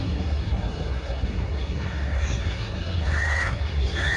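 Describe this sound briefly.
Birds calling throughout, with many short high chirps and a few louder, harsher calls scattered through, over a steady low rumble.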